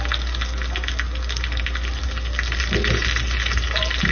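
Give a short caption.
Shallots and broken dried red chillies sizzling and crackling in hot coconut oil in a small tempering pan, stirred with a wooden spatula.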